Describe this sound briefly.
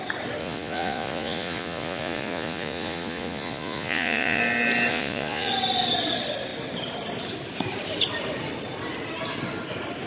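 Basketball bouncing on a hardwood gym floor amid a constant echoing chatter of players and spectators, with a few short, high squeaks.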